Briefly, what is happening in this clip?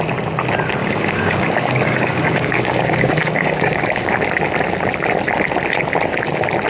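Crab gravy with coconut milk boiling hard in a kadai: a steady bubbling sizzle with many small pops.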